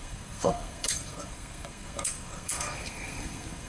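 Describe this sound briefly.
Pliers pressing a small metal pin into a snowmobile choke lever: a handful of light metal clicks and ticks at uneven intervals.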